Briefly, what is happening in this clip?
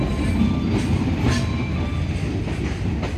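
Container freight train rolling past: a low rumble with wheels clacking over rail joints, fading away as the last wagons go by.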